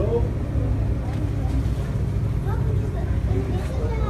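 Shop ambience: a steady low rumble with faint, indistinct voices in the background.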